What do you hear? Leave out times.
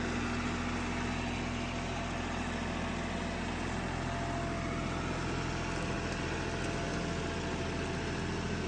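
Kioti compact tractor's diesel engine running steadily.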